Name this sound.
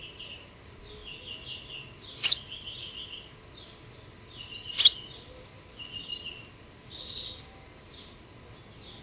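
bird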